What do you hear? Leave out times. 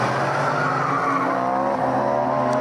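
A Yamaha R1's inline-four engine running hard at high revs. Its pitch climbs slowly through long pulls, with short drops at gear changes, under a rush of wind noise.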